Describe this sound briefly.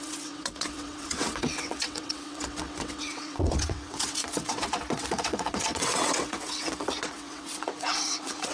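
Irregular clicks, knocks and clunks of heavy metal drill-press parts being handled, as the head of a bench pillar drill is lifted and fitted onto its column.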